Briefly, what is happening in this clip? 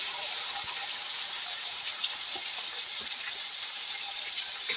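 Fish frying in hot oil in a wok.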